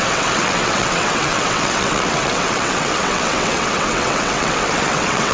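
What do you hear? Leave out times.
Heavy pouring rain with wind: a loud, steady, even rush of noise with no breaks.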